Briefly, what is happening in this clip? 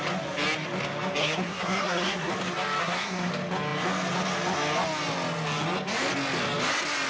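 Many race car engines, Renault Twingo Cup cars among them, revving together at once. Their overlapping notes keep rising and falling, and together they make a collective revving salute.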